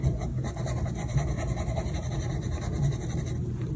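Green coloured pencil scratching faintly on sketchbook paper in quick short strokes, drawing in a leaf's veins; the strokes stop about three and a half seconds in.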